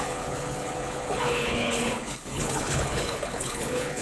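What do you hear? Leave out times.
Hydraulic deep-draw press cycling.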